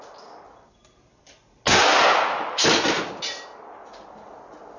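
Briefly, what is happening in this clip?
Three 9mm pistol shots from a Glock 19.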